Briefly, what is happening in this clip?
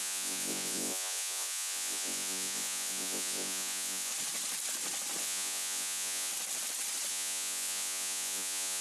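Pressure washer jet spraying against a masonry wall: a steady hiss of water with the washer's pump running underneath.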